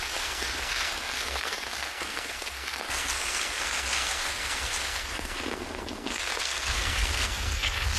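Cross-country skis sliding over firm, crusted spring snow: a steady gritty hiss with uneven brighter scrapes. A low wind rumble on the microphone grows stronger about seven seconds in.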